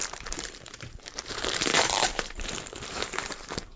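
Plastic poly mailer bag crinkling and rustling as it is handled and pulled open, with a louder stretch of tearing plastic about two seconds in.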